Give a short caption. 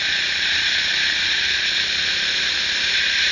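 Go-kart engine running at speed on a track lap, its pitch rising and falling through the corners, heard from a camera mounted on the kart.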